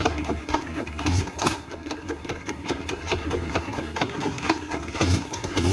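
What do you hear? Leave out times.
Associated Chore Boy single-cylinder hit-and-miss engine running: a fast, steady mechanical clatter of the valve gear and spinning flywheels as it coasts through long miss cycles.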